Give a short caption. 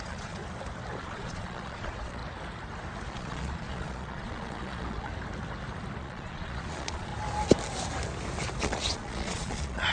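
Steady rush of a shallow, riffled stream flowing over stones.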